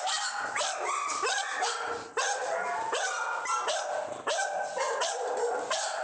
Sound effects > Animals
Dogs - Various Dogs Barking in Shelter, Various Perspectives
Those are different dogs at my local animal shelter barking, whose barking was recorded with an LG Stylus 2022 and those may include pit bulls, bulldogs, and mutts.